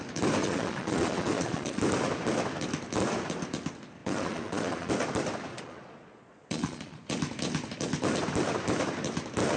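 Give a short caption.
100-shot 1.2-inch compound fireworks cake firing in rapid succession, a dense stream of tube launches and aerial bursts.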